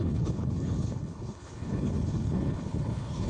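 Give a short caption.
Small model-jet turbine running at taxi power, a thin high whine. It is almost buried under a heavy, uneven low rumble of wind buffeting the microphone.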